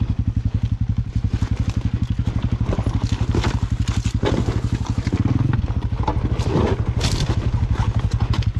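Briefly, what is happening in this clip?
Dirt bike's single-cylinder four-stroke engine running at a low, steady speed down a rocky trail, with scattered knocks and clatter of the tyres and chassis over rocks.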